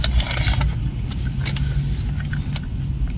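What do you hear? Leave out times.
A person chewing a mouthful of burger with a few soft, wet crunches and mouth clicks, over the steady low rumble and hum of a car's cabin.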